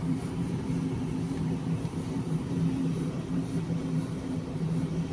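Steady low mechanical hum of supermarket freezer cabinets, two even low tones over a soft hiss.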